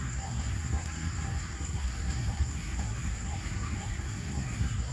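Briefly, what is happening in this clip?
Evening insect chorus: crickets and other insects keep up a steady high, thin drone over a low steady rumble.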